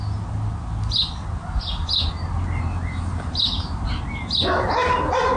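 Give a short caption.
Birds chirping at intervals.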